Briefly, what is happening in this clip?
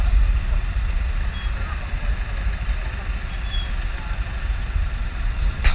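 Night-time city street ambience: a steady low rumble of traffic.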